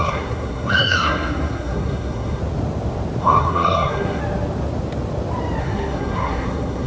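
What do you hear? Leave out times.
Unidentified wild animal screaming in the woods, recorded on a cell phone: five wavering, high-pitched cries that bend up and down.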